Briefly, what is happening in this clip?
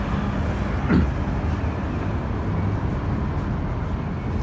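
Road traffic: a motor vehicle passes close by.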